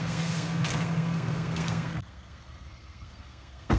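A shopping cart rolling across a hard store floor, a steady rumbling hum with rattle that cuts off abruptly. Then a quieter background with one sharp thump near the end.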